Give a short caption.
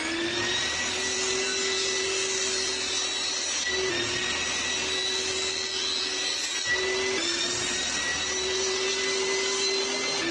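A few faint handling knocks.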